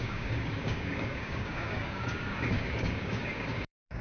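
Passenger train running along the track, heard from inside a carriage by the window: a steady rumble and rush with a few faint clicks of the wheels. The sound cuts out completely for a moment near the end, then comes back louder.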